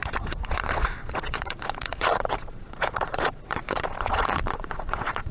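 Kvikk Lunsj chocolate bar's paper wrapper being torn open and unfolded by hand, crinkling and rustling in irregular bursts, loudest about two seconds in.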